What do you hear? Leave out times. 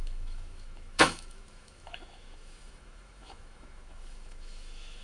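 Cardboard trading-card packs being stacked and set down on a card box, a series of light knocks and taps.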